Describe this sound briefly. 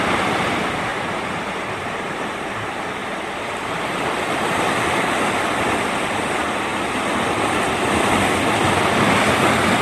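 Ocean surf: waves rushing in and washing back.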